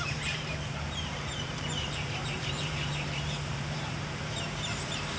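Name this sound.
traffic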